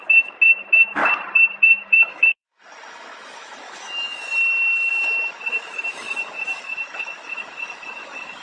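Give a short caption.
Horizontal flow-wrap packing machine running: a steady mechanical hiss with scattered clicks and one sharp knock.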